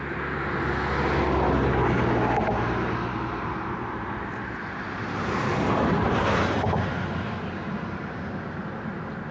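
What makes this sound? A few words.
car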